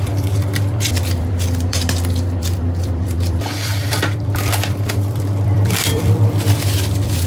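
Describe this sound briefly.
Gloved hands mixing and kneading rice flour in a glass bowl: crinkly rustling of the plastic gloves and a soft crunch and squish of the damp flour, with a few sharp clicks. A steady low hum runs underneath.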